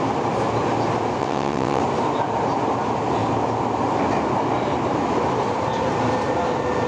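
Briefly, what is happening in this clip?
Interior running sound of a Tokyo Metro 03 series chopper-control subway car at speed: a steady rumble of wheels on rail with a hum that slowly drifts in pitch.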